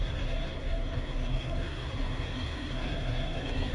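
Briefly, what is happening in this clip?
Sport motorcycle engine pulling steadily at road speed, its pitch rising slowly.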